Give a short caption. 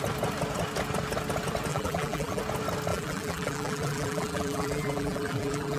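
Vintage stationary engines running steadily with a rapid repetitive chugging.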